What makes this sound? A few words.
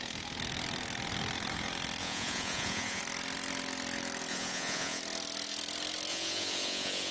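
boat engine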